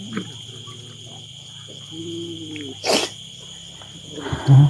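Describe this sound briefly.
Domestic cats growling and yowling while they crowd over fish scraps.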